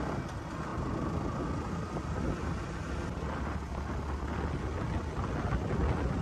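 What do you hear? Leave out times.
Motorcycle riding at road speed, its engine mixed into heavy wind rumble on the microphone.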